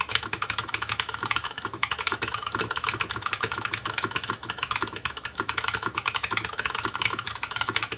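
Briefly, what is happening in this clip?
Fast typing on a Varmilo VB87M mechanical keyboard with Gateron Clear linear switches: a dense, rapid stream of keystroke clicks.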